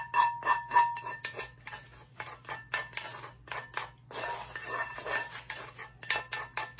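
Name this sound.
spoon scraping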